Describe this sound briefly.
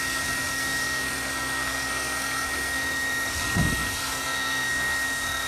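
Handheld hot-air dryer heat-setting the fresh paint on a crankbait.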